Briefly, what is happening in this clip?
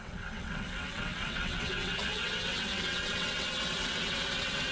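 Electric motor whine rising slowly in pitch as a Tesla wheel hub and brake disc spin up, fading in from silence and growing steadily louder over a low hum.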